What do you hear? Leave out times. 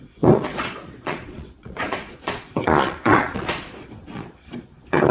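A wooden rolling pin rolls out a sheet of fresh egg pasta dough on a wooden board, with steady rubbing and a few wooden knocks and thumps, about four, as the pin and hands press and shift the dough.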